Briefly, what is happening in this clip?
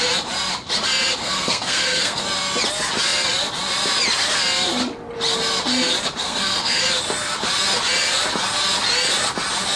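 High-torque hobby servos (60 kg·cm) in a robot doll, whining and buzzing as they drive its arms and legs, the pitch shifting up and down with each movement.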